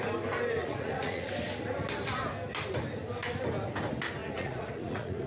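Irregular sharp knocks of cleavers chopping beef on wooden chopping blocks, over continuous market chatter.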